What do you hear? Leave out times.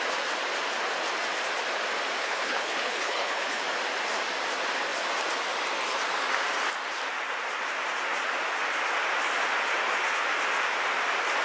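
River water rushing over boulders and small rapids, a steady, even noise.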